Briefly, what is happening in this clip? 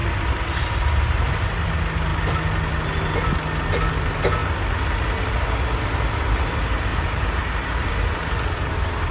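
Mahindra tractor's diesel engine running steadily under load as it pulls a potato planter through the soil.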